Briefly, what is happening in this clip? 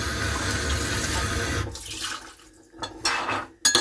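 Hand washing of dishes in a sink.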